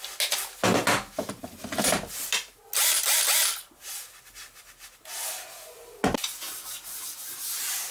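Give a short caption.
Cordless drill and its slide-on battery pack being handled.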